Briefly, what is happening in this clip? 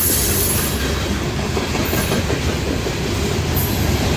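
Loaded coal gondolas of a freight train rolling past close by. The steel wheels rumble and clack steadily over the rail joints, with brief high-pitched wheel squeals a few times.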